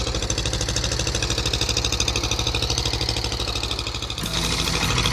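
Inboard engine of a small wooden fishing boat running steadily under way, with a fast, even pulse. The engine sound shifts slightly about four seconds in.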